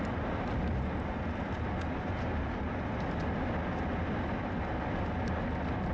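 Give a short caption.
Freight train of intermodal container cars rolling past close by, a steady, unbroken rumble of wheels on rail.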